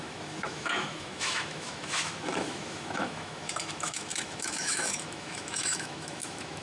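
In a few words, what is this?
metal parts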